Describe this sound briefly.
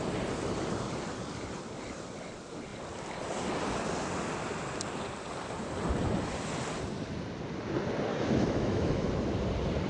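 Sea waves surging in and breaking against a rocky shore.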